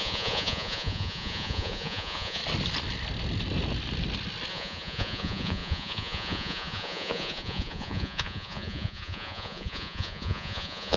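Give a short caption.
Mountain bike riding down a dirt forest singletrack: tyres running over dirt and leaf litter.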